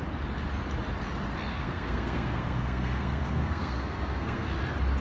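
Steady low engine rumble over a faint outdoor hiss.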